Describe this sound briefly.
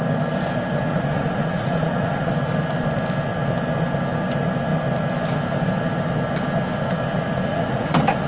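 A steady low mechanical hum from a running motor.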